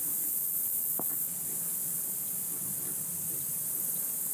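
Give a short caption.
Steady, high-pitched summer insect chorus from a Florida marsh, with occasional short bird calls.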